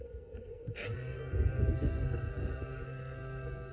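A click about a second in, then a faint steady buzzing tone with many overtones from a Snap Circuits SCR noise circuit as it is switched back on to reset it.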